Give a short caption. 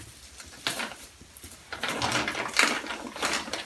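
Plastic jugs and bottles handled on a tabletop: scattered knocks and clicks.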